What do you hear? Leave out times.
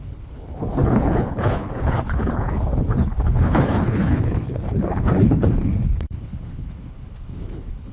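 Wind buffeting the camera's microphone.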